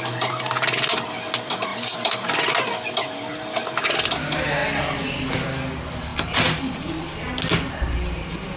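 Scattered small clicks and taps of tools and parts during reassembly of a OnePlus 3T smartphone, with a sharp click every second or so.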